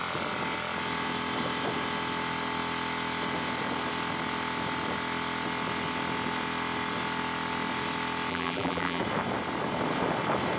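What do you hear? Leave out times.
Steady motor whine with a hiss, like a power tool running.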